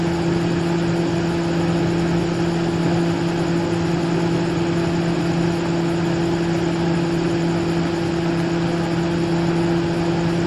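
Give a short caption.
Steady low machine hum, a constant drone with a fainter overtone above it, over an even background hiss; it does not change over the whole stretch.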